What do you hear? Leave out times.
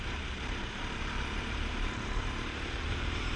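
Go-kart motor running steadily, heard from onboard the kart at racing speed, with other karts' motors around it; its pitch rises and falls slightly with speed through the corners.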